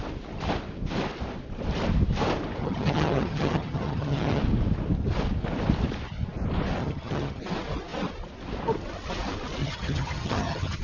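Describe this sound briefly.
Wind buffeting the microphone, with a continuous rumble and uneven gusts, over small waves breaking and washing on a sandy shore.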